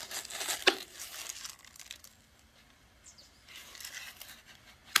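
Plastic plant containers handled with gloved hands: light crinkling and rustling of thin plastic, with a sharp click or knock about a second in and another near the end.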